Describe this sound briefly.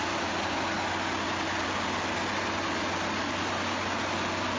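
Heavy engine of a log-laden Ford Canadian Military Pattern timber truck pulling under load.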